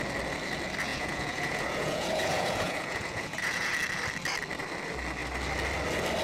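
N gauge model train running close by on its track: a steady whirring rumble of the small motor and wheels on rail, with a constant high whine and a few short clicks.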